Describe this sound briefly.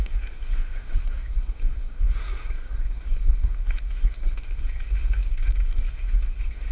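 Bicycle riding over a bumpy dirt track, with a steady low rumble of wind buffeting the microphone and light clicks and rattles from the bumps.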